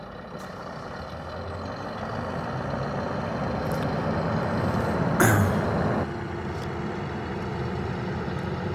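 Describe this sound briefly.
Scania R560 hooklift truck's V8 diesel engine running as the truck pulls away and manoeuvres, its note rising and falling with the throttle.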